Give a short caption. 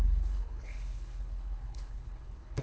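A stack of Pokémon trading cards being gathered up and handled on a table: a few sharp taps and knocks of the cards.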